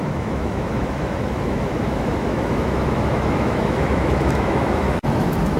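Steady outdoor city street noise, a dense low rumbling hiss, that cuts out for an instant about five seconds in at an edit.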